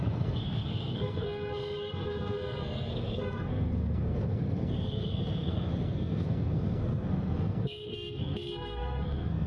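Street traffic with vehicle horns honking several times, sustained blasts over a steady rumble of passing vehicles.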